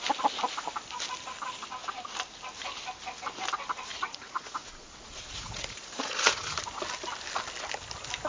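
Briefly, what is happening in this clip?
Chickens clucking faintly.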